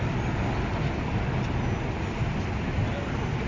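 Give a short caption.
Steady city street traffic noise: a continuous low rumble of road vehicles.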